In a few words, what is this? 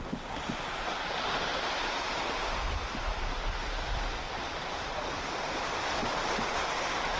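waves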